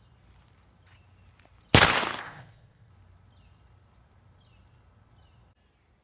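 A single loud shot from a toy foam-dart blaster, a sharp gunshot-like bang about one and a half seconds in that dies away over most of a second, over faint outdoor background with small chirps. The sound cuts out to dead silence near the end.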